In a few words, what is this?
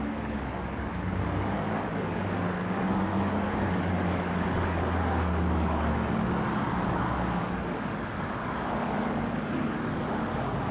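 car engine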